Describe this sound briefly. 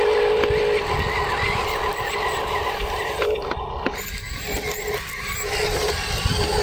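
Huina RC dump truck's electric drive whining as it runs over rough dirt.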